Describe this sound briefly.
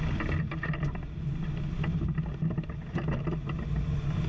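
STAR 660 military truck's six-cylinder petrol engine running under load, heard from inside the cab as the truck drives slowly over rough ground. Frequent knocks and rattles come from the cab and body.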